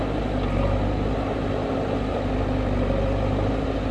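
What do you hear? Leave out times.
Diesel engine of a JCB 3DX backhoe loader running steadily at an even speed while the machine works.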